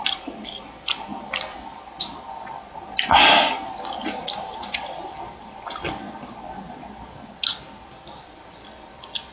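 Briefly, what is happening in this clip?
Eating sounds.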